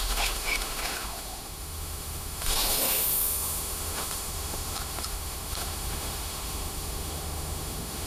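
A 7-foot spinning rod swished through the air in a single cast just under three seconds in, followed by a few faint ticks as the retrieve starts.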